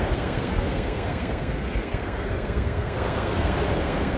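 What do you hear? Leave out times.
Winter sea waves surging and breaking on a rocky shore, with wind rumbling on the microphone.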